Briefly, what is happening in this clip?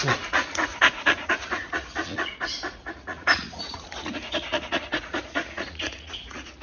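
A dog panting quickly and rhythmically.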